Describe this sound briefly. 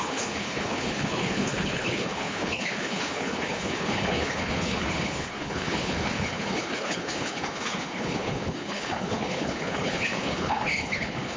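Container wagons of a long intermodal freight train rolling past, a steady rumble and clatter of wheels on rail.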